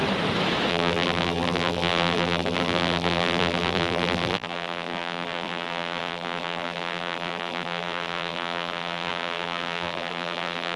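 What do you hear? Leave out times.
Steady rush of a fast mountain river.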